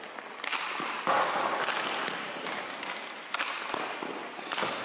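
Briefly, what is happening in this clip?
Ice hockey goalie drill on rink ice.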